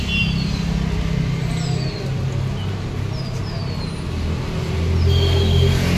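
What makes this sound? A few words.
vehicle engine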